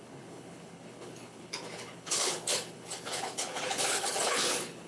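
Kitchenware clattering as a measuring cup is fetched: after a quiet start, a run of sharp knocks and rattles begins about two seconds in, with the loudest clatters near the end.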